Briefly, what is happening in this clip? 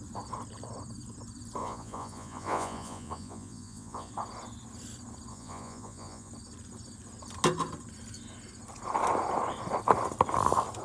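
Steady insect chirring, an even, rapid high pulsing.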